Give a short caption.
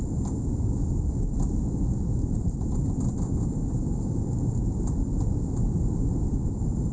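Steady low rumble of an airliner's engines and rushing airflow heard inside the cabin during descent.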